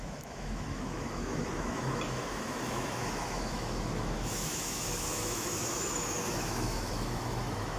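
CrossCountry Class 170 Turbostar diesel multiple unit pulling into the platform, its underfloor diesel engines giving a steady low drone. A hiss starts suddenly about four and a half seconds in and continues under the engines.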